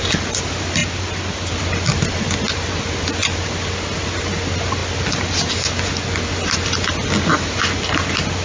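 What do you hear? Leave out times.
Origami paper being folded and creased by hand: faint scattered crisp ticks and rustles.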